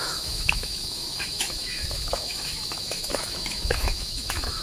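Insects chirring in one steady high-pitched drone, with footsteps and scattered light scuffs and thumps of walking on a dirt path.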